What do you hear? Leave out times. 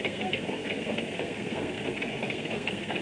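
South Maitland Railways 10 class 2-8-2T steam tank locomotives hauling a coal train: a steady rush of exhaust and rolling, clanking wagons that grows slowly louder.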